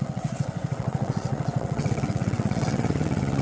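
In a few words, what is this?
boat motor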